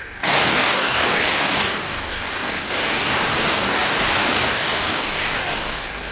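A hiss of static starts suddenly about half a second in, sags briefly, swells again and cuts off near the end: noise on the soundtrack of a degraded videotape transmission.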